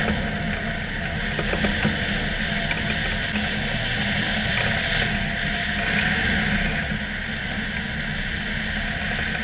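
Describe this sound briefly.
Wind rushing over a hang glider in flight and buffeting the wing-mounted camera's microphone: a steady low rumble with hiss.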